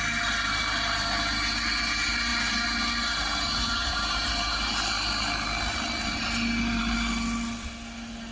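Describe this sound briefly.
Align T-Rex 600 radio-controlled helicopter in an MD500 Defender scale body, its rotors and motor running with a steady multi-toned whine as it flies.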